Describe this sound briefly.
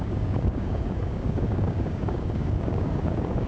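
Motorcycle running along at road speed, largely buried under wind rumble on the camera microphone, with a few faint rising engine notes as it pulls.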